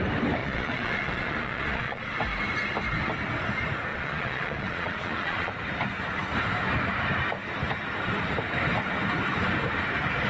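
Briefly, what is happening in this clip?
Diesel-hauled passenger train arriving at a station platform and running close past.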